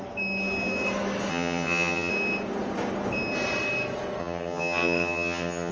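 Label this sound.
goods lift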